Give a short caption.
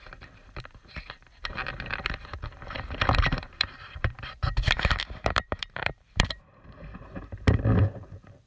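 Handling noise from a hand-held GoPro: irregular scraping, crackling and knocking against the camera, with heavy low rumbling bumps.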